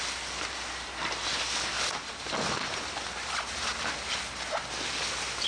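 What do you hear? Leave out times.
Pop-up hub-style ice fishing shelter being pulled open: tent fabric rustling and flapping, with a string of sharp snaps as the panels pop out into place.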